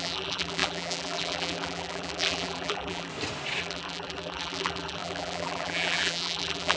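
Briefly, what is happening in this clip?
Automatic toilet paper single-roll packing machine running.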